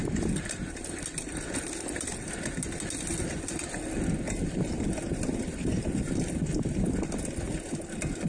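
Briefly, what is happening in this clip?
Mountain bike rolling down a dirt trail: a constant, uneven low rumble of wind buffeting the microphone and tyres on dirt, with scattered sharp clicks and rattles from the bike.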